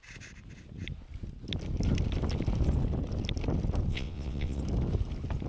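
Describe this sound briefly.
Wind buffeting the camera microphone, with the mountain bike's rattles and clatter and its tyres running over a leaf-strewn dirt trail at speed.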